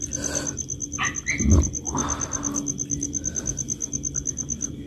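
A cricket chirping steadily in a fast, even pulse of high notes that pauses briefly near the end. Under it are soft eating and handling sounds, with a dull thump a little under two seconds in.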